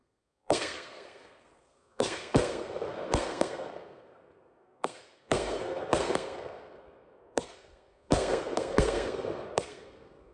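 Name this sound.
firework cake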